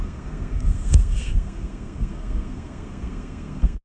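Steady low rumbling background noise with a single sharp knock about a second in.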